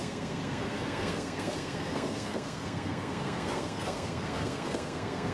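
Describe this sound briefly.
A freight train of open coal wagons rolls slowly through the station, with steady wheel clatter and rumble.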